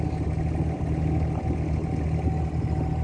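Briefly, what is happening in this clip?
An abra water taxi's diesel engine running steadily under way, a low, even drone.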